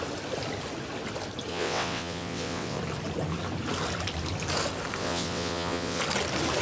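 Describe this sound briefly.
Shallow river water lapping and trickling among the rocks at the shoreline, with a few gentle swells of wash.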